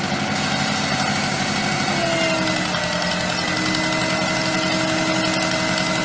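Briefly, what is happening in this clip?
Case 530 Construction King backhoe engine running steadily while the backhoe digs, its pitch dipping and rising again a few times as the boom and bucket are worked.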